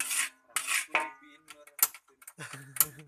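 Metal spatula scraping and clanking against a metal wok as fried rice with egg is stirred, in uneven strokes with a few sharp clanks. There is no sizzle: the stove is not yet lit.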